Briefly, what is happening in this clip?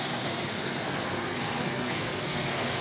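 Glaze spray hissing steadily inside the spray hood of an automatic ceramic plate glazing machine as a plate is sprayed, over the steady noise of the machine's conveyor and motors.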